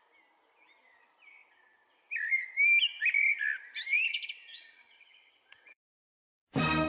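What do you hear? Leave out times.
A loud, even rushing noise that swells and fades.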